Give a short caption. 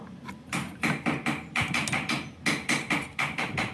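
Woodworking hand-tool work on wood: irregular sharp knocks and taps.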